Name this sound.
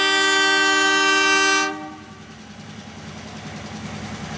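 train horn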